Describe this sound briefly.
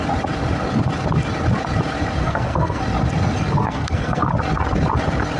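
Wind buffeting the microphone of a moving Yamaha motorcycle, with its engine running steadily underneath at cruising speed.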